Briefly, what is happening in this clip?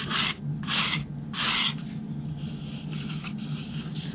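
Fine sandpaper, about 320 grit, on a sanding block rubbed in short strokes along the edge of a plastic C-temp template, taking the little high bumps off.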